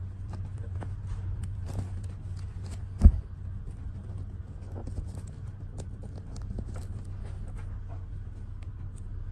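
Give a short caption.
Hands handling a plastic fashion doll and its fabric dress: soft rustling and small scratchy clicks over a steady low hum.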